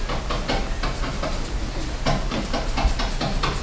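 A run of small, sharp mechanical clicks, about four a second, with a short break about halfway through.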